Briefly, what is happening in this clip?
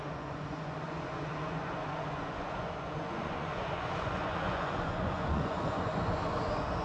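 Airbus A319 jet engines spooling up to takeoff thrust.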